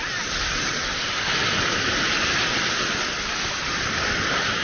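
Sea waves washing onto a beach: a steady hiss of surf, with a low wind rumble on the microphone.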